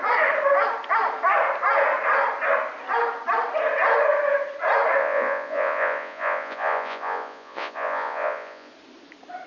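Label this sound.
animal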